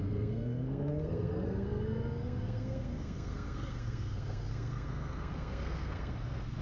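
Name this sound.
motorcycle engine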